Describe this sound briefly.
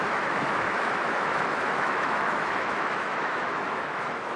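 A large seated audience applauding steadily.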